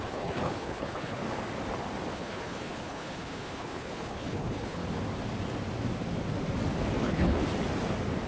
Île Renote, Trégastel, France - Waves crushing on a rock - from the side [Ile Renote ]
Marée montante. les vagues viennent s'écraser contre le flanc d'un rocher. Prise de son depuis le coté.
Rising tide. the waves crash against a rock. Heard from the side.
April 2019.
Bretagne, France métropolitaine, France, 22 April 2019